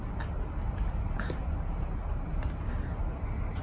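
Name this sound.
breathing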